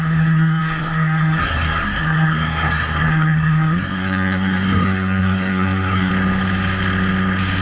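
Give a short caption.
Onboard sound of a 1400 mm radio-controlled J-3 Cub's electric motor and propeller: a steady whine held at one pitch.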